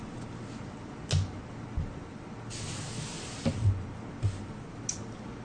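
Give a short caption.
Trading cards being handled: several light taps and knocks against the table.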